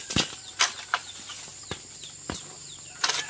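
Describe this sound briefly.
Irregular rustling and sharp snaps, a few much louder than the rest, over a faint steady high whine.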